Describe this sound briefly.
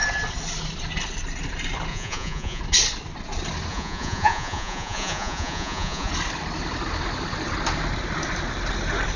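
Heavy diesel engines of a Volvo asphalt paver and a dump truck running steadily.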